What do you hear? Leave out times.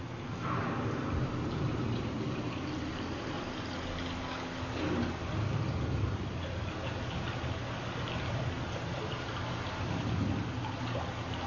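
Rain-like rushing ambience over a steady low hum, from a dark ride's show soundtrack of nature effects.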